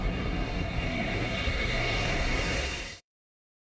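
A steady low mechanical rumble with a few faint steady whining tones above it, like passing rail or heavy traffic noise, that cuts off abruptly about three seconds in.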